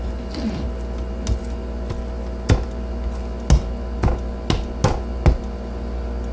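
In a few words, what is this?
clicks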